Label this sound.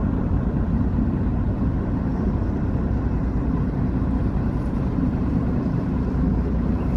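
boat engine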